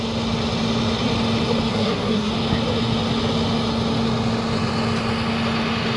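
Flatbed tow truck's engine running steadily, a constant low hum with no change in pitch.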